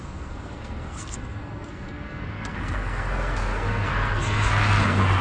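A motor vehicle passing on the road, its engine and tyre noise growing louder over the last three seconds and loudest near the end.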